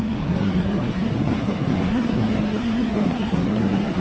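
Electric RC plane's motor and propeller droning steadily, its pitch wavering slightly.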